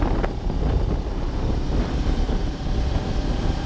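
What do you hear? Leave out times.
Kawasaki ZZR250 with a swapped-in Ninja 250R 249 cc parallel-twin engine running at low road speed, its pitch rising and falling as the rider works the throttle.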